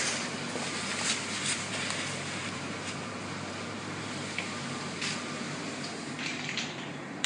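Scattered sharp mechanical clicks and ticks at irregular intervals over a steady background noise, the loudest click just before the end.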